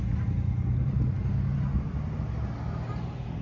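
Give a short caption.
Wind buffeting the microphone of a camera moving along on a bicycle, a steady low rumble, with bicycle tyre noise on the paved path.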